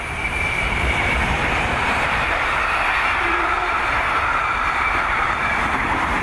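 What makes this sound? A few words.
steam locomotive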